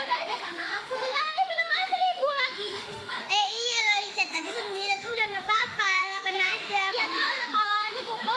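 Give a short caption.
Many children's voices talking and shouting over one another at play, a continuous babble.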